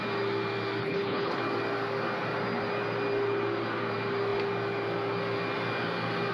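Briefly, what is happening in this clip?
Commercial upright vacuum cleaner running on carpet, a steady motor rush with a constant whine as it is pushed slowly over the pile to lift dry soil.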